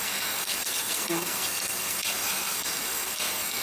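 Light, sparse clicks and ticks of thin card pieces being handled and slotted together by hand, the sharpest a little past halfway.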